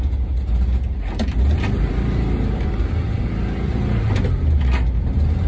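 The 1979 VW T2 campervan's rear air-cooled flat-four engine running as the van drives along, heard from inside the cab as a steady low drone. A few light knocks sound over it, four in all.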